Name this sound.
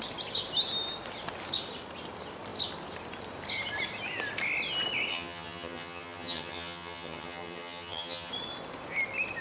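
blackbird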